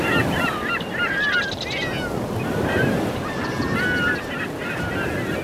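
A flock of birds calling, many short overlapping calls over a faint steady background noise, fading out near the end.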